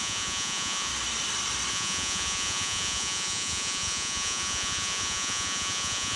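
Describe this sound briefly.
Large band sawmill running steadily as its blade saws lengthwise through a log, a constant high-pitched whine over a hiss.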